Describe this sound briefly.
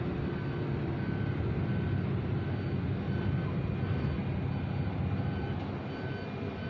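Bus engine and road noise heard from inside the cabin while driving through city traffic.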